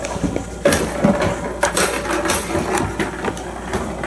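Plastic balls rattling and clicking around the tracks of a tiered cat ball-track toy as a kitten bats at them, with a few sharper knocks.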